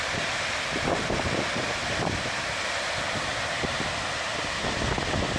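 Steady rushing of the Hraunfossar waterfalls, many small cascades pouring from lava rock into the river below. Wind buffets the microphone in low gusts, strongest about a second in and again near the end.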